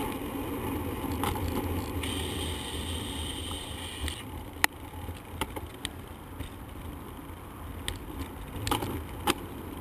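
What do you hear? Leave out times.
Steady wind rumble on the microphone and road noise from a bicycle being ridden, with a few sharp knocks from bumps.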